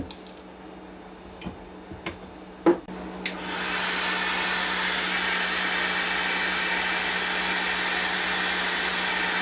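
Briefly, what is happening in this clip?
A metal microwave-oven transformer knocked and shifted about on a workbench.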